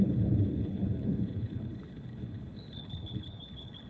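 Rolling thunder rumbling low, loudest at first and dying away over about two seconds. A faint steady high whine runs under it, and about three seconds in a rapid chirping joins it.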